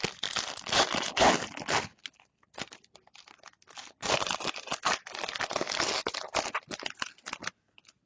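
Foil trading-card pack wrapper being torn open and crumpled by hand: loud crinkling in two stretches, the first in the opening couple of seconds and the second from about halfway to near the end, with scattered crackles between.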